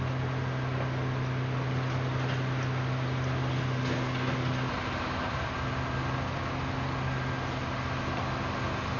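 An engine running at a steady idle, a low even hum, over a steady wash of outdoor traffic-like noise, with a brief bump near the end.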